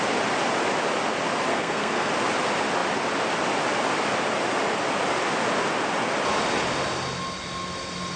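Dry dock flooding: water rushing and churning into the dock in a steady loud rush. About two-thirds of the way through it cuts to a quieter steady low hum with a thin high whine.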